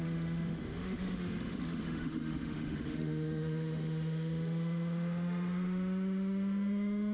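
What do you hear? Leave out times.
Sport motorcycle engine under way, its pitch climbing as it pulls through the gears and dropping suddenly at each of several gear changes, over steady wind and road noise on the microphone.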